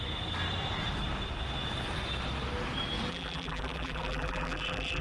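Busy city road traffic: the steady low rumble of a truck and cars running close by, with a thin high-pitched whine that comes and goes.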